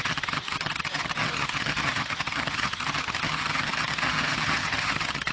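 Ground fountain firework spraying sparks: a steady hiss shot through with dense, rapid crackling.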